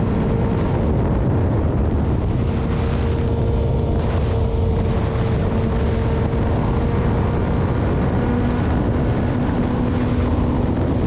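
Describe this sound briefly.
Motorcycle engine running at a steady highway cruise under heavy wind buffeting on the microphone, its note creeping slowly higher in pitch.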